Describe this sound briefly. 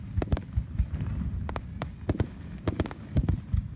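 Fireworks display: aerial shells bursting in quick succession, a steady stream of sharp bangs over a low rumble.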